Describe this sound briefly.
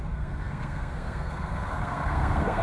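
Jeep Grand Cherokee's engine revving as it drives through deep mud, its spinning tyres throwing up mud.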